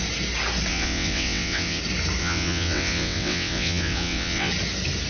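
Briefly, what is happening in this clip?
Kitchen tap running steadily into a sink.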